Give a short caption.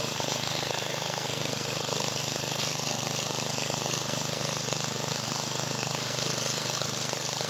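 GeoTech GT 430 garden tiller's 161 cc OHV four-stroke petrol engine running steadily while its rotating tines dig through soil.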